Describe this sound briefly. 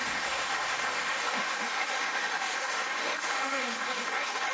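Audience applauding steadily, with children's voices chattering underneath.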